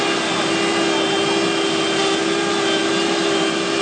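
Asphalt paver running steadily at close range, its engine and machinery giving a constant low hum over a broad mechanical noise.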